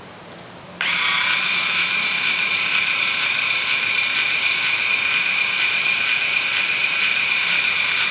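InStyler rotating hair iron's small electric motor turning the barrel. It switches on suddenly about half a second in and runs as a steady high whine.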